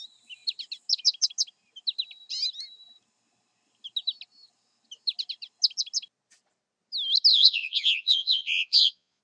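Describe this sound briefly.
American goldfinch singing: bursts of rapid, high twittering phrases separated by short pauses, a few holding a brief steady note.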